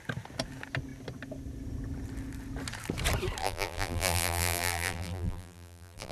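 Rod and fishing reel as a lure is cast and cranked back in: scattered clicks and a steady low hum for about two seconds, then a louder rustling hiss with clicks through the second half.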